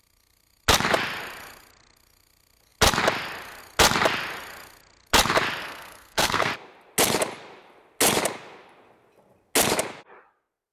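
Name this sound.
carbine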